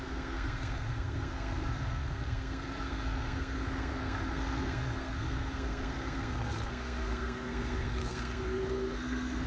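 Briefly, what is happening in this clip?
B95 backhoe loader's diesel engine running under load as the machine drives across grass.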